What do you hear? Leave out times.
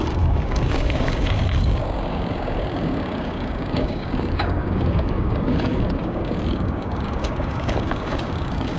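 A 2020 Polygon Siskiu D7 mountain bike being ridden over a rocky trail: tyres rolling and crunching over loose stones, with many knocks and rattles.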